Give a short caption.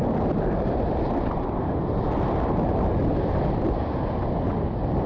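Steady, loud rush of wind buffeting an action camera's microphone, with water noise mixed in.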